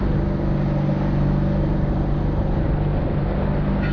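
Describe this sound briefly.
Small outboard motor on an inflatable boat running steadily under way at a constant pitch.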